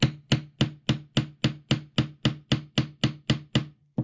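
Steel claw hammer tapping lightly on a small steel punch held to a wooden chess knight, about sixteen even taps close to four a second, with one last tap near the end. The gentle strokes make a shallow dot for the knight's eye without damaging the wood.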